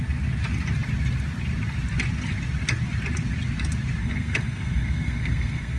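Heavy rain seen through a window, with drops striking the window glass as irregular sharp ticks over a steady rain hiss and a low rumble.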